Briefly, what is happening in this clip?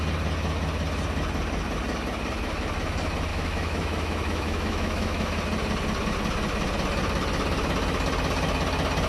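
Farmtrac tractor's diesel engine idling steadily.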